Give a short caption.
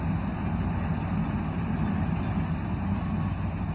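Combine harvester running steadily as it cuts wheat, a continuous low drone of engine and threshing gear.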